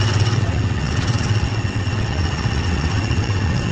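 Small gasoline engines of Tomorrowland Speedway ride cars running, a steady rough engine rumble with a faint high whine over it.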